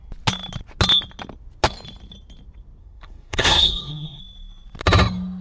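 A Blackview BV6200 Pro rugged smartphone struck repeatedly against a glass bottle: about five sharp knocks, the glass ringing after the hardest hits, and the bottle breaking.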